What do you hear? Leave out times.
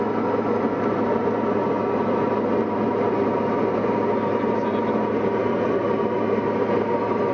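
Diamond DA40 light aircraft's engine and propeller running steadily in flight: an even, unchanging hum with several steady tones over dense low noise.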